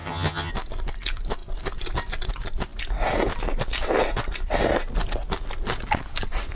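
Close-miked eating: noodle strands slurped from chopsticks, a slurp at the start and three quick slurps about three and a half to four and a half seconds in, with chewing and wet mouth clicks between.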